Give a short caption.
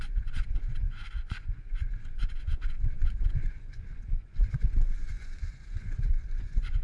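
Mountain bike riding fast over a leaf-covered dirt trail: wind buffets the microphone, the tyres rumble and the bike clatters with many small knocks over roots and bumps. Close, heavy breathing of the rider rides along with it.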